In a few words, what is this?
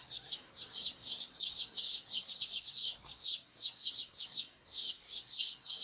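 chick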